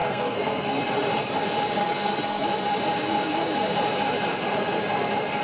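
Steady machine drone with a constant high-pitched whine over it, and faint voices chattering underneath.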